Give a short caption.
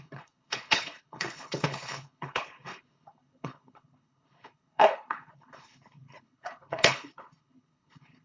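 A cardboard box of trading cards being opened and the cards handled, a run of short scrapes, rustles and clicks.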